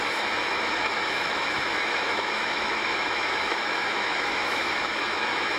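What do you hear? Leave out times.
Steady radio hiss from an Icom IC-R8500 communications receiver tuned to the 119.900 MHz AM airband tower frequency, with no voice on the channel.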